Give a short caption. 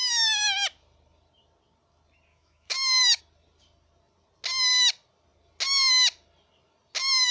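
Baby rose-ringed parakeet calling over and over.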